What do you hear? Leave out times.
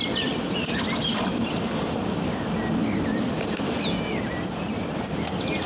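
Small songbirds chirping and trilling, with short quick notes and rapid runs of repeated notes, over steady outdoor background noise.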